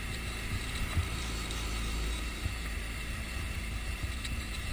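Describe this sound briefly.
Small Yamaha outboard motor running steadily, with the boat's wake rushing past the hull.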